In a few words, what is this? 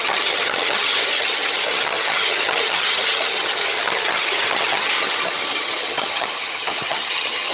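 electric train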